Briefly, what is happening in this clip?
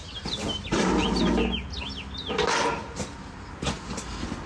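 Metal wire kennel gate and panels rattling and clanking as they are handled.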